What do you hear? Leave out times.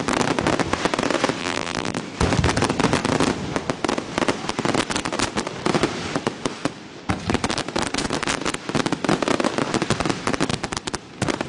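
Aerial fireworks display.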